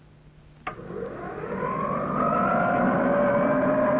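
Wind tunnel fan starting up: a click about a second in, then a whine that rises in pitch and grows louder over the next second and a half before levelling off into a steady run.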